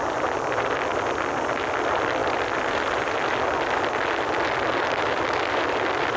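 Steady, loud wind rush buffeting the microphone of a handheld camera riding on a moving electric bike, with no engine note.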